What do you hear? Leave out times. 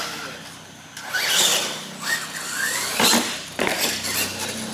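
Radio-controlled monster truck driving hard on a smooth concrete floor: its motor whining up and down in pitch and its tyres squealing, with repeated sharp knocks and clatters from landings and tumbles.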